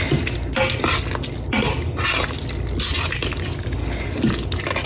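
Macaroni and cheese being stirred by hand in an Instant Pot's metal inner pot: a utensil scraping through the pasta and against the pot, with three sharper knocks on the pot wall.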